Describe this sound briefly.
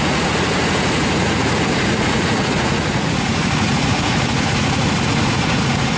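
Sawmill band saw running steadily, its blade sawing a squared gmelina (white teak) log into boards.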